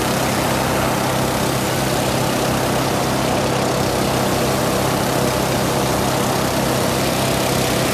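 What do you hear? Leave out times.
Hot-air balloon burner firing into the envelope during inflation, a steady roar with no breaks, over a constant engine-like hum.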